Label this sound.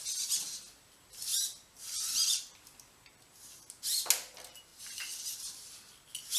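servo motor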